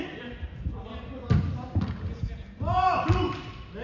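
A football being kicked on an indoor pitch, with two sharp thuds about a second and a half and three and a half seconds in. Players' shouted calls come at the start and again around three seconds.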